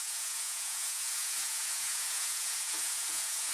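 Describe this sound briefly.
Chicken and thin-sliced vegetables sizzling in a wok over high heat, a steady hiss, while a wooden spatula stirs and scrapes them around the pan with faint irregular knocks.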